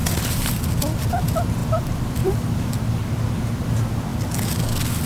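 Backyard chickens making a quick run of short, soft clucking calls about half a second in. Scratchy rustling of wood-chip mulch comes near the start and again near the end.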